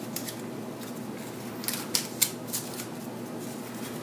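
Double-sided cardstock being handled and pressed into shape by hand. A few short, crisp paper crackles and clicks come near the start and again in a cluster about two seconds in, over a faint steady room hum.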